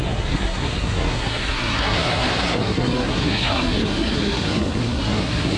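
Strong wind buffeting the microphone: a steady rushing noise, heavy in the low end. A brief, faint chirping call sounds about halfway through.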